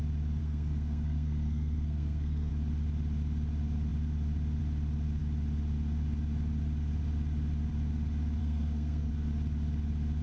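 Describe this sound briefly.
Piper Warrior III's four-cylinder Lycoming engine and propeller droning steadily.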